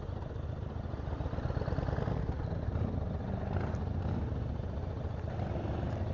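Cruiser motorcycle engine running at low revs as the bike rolls slowly: a steady, low, rough rumble.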